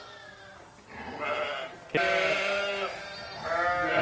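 Sheep bleating, several calls overlapping from the flock, the loudest starting about two seconds in and lasting about a second.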